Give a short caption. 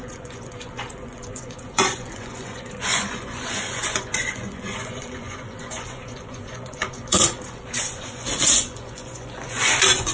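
A few scattered metal clinks and knocks against a stainless steel cooking pot as stuffed round courgettes are lifted out onto a plate.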